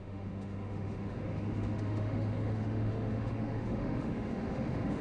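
Airbus A321 cabin noise with its jet engines running as the plane taxis: a steady low rumble that grows gradually louder, with a low hum that fades out about two thirds of the way through.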